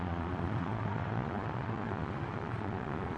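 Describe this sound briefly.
1979 Dodge Li'l Red Express pickup's 360 V8 running steadily through its vertical exhaust stacks as the truck drives slowly by, with road and traffic noise.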